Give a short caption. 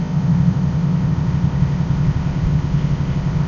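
2020 Dodge Scat Pack's 392 HEMI V8, straight-piped with Stainless Works headers, catless midpipes and no mufflers, heard loud from inside the cabin. It pulls through several upshifts, the pitch climbing and dropping back with each shift.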